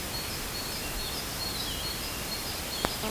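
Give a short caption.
Wild boar piglets grunting.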